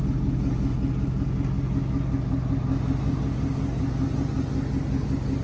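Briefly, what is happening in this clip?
1959 Cadillac Series 62's 390 cubic-inch V8 idling steadily.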